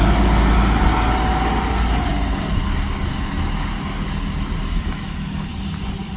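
Small white van driving past close by and moving away, its engine and tyre noise fading steadily. A faint whine sinks slightly in pitch as it goes.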